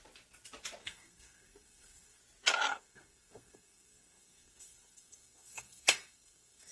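Spice jars and containers being handled and set down: scattered light clicks, a short clatter about two and a half seconds in, and a sharp knock about five and a half seconds in.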